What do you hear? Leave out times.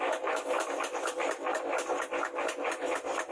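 Mechanical power hammer pounding a red-hot steel machete blade, forged from an old bearing.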